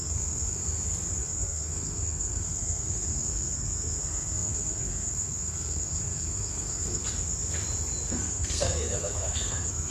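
Crickets chirring steadily at a high pitch over a low rumble, with a few faint knocks and rustles near the end.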